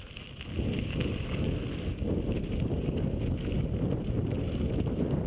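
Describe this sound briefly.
Mountain bike being ridden on dirt singletrack: wind buffeting the microphone over the rumble of tyres and rattle of the bike.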